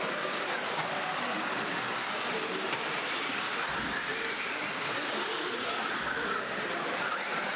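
Several 1/10-scale electric off-road RC buggies with modified brushless motors racing: a steady, dense whir of motor and drivetrain whine, with whining tones that rise and fall as the drivers work the throttle.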